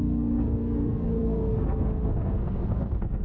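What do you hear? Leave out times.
A jet boat's 420 hp Chevrolet engine running hard under way, with wind and water rushing past.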